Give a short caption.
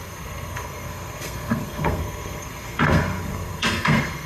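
Spatula and frying pan knocking and clattering as the pan is handled on the stove.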